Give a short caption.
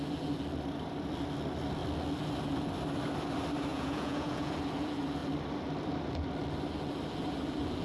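Steady wind rush and tyre noise on a bike-mounted action camera's microphone, riding at around 30 to 40 km/h, with a few faint ticks and rattles from the bike.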